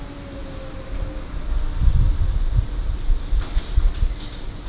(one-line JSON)
{"title": "鐵線里, Magong City - Construction sound", "date": "2014-10-23 12:09:00", "description": "In the temple, Small village, Construction, House demolition", "latitude": "23.53", "longitude": "119.60", "altitude": "4", "timezone": "Asia/Taipei"}